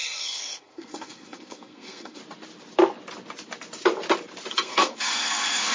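A thick MDF panel is handled and set down on a workbench with a few sharp knocks. Near the end a cordless drill-driver whirs for about a second, backing screws out of the MDF.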